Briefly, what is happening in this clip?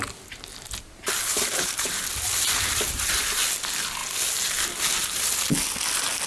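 Minced pork and shrimp filling stirred with a silicone spatula in a glass bowl, with a few light taps.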